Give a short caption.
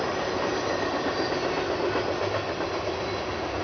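Freight cars rolling past on steel wheels: a steady rumble and rattle of wheels on rail.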